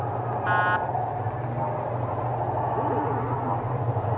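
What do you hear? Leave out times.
Street traffic: a steady rumble of vehicles, with three car horn honks.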